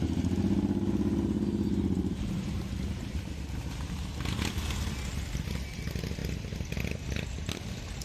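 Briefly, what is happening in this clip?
A procession of cruiser motorcycles riding slowly past.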